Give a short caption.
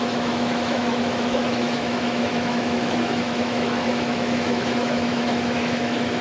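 A fan-driven machine running in a small room: a steady hum at a constant pitch under an even hiss.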